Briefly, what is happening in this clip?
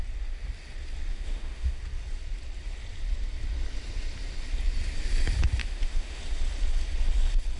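Class 2 whitewater rapids rushing and splashing around a kayak, with wind buffeting the microphone in a steady low rumble.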